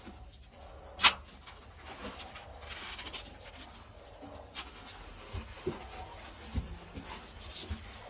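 Climbers going up iron ladder rungs set in a narrow brick chimney shaft: scuffing and rustling of hands, boots and clothing, with a sharp knock about a second in and a few smaller knocks later.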